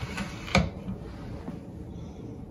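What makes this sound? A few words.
pouring milk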